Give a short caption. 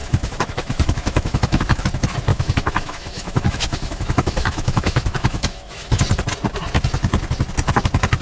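Bread dough being kneaded by hand on a kitchen worktop: a quick, uneven run of soft thumps and slaps.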